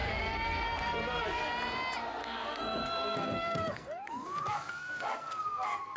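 Bowling ball rolling down a lane, a low rumble, with long held tones over it. The rumble stops about four seconds in and a long tone rises and then slowly falls as the ball ends in the gutter.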